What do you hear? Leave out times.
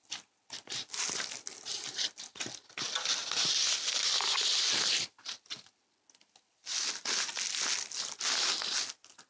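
House mouse gnawing at the bait on a wooden snap trap, a crunching, crinkly scratching that comes in irregular bursts with small clicks.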